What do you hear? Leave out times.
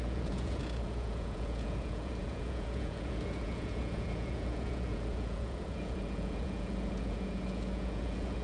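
Steady engine and road rumble heard inside a moving car's cabin, with a few brief clicks along the way.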